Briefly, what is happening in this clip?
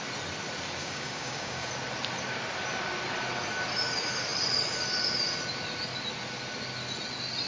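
Passenger train running along the platform with a steady whine over the rolling noise.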